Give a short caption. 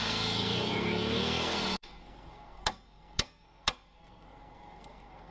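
Angle grinder cutting through a bolt on a manure auger shaft, its speed sagging and recovering as the disc bites.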